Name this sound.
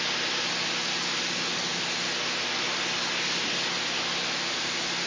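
cleaning machine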